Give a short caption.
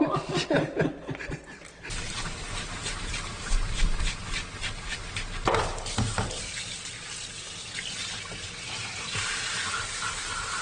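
Kitchen tap running into a stainless steel sink while a tautog is rinsed and scrubbed with a brush under the stream.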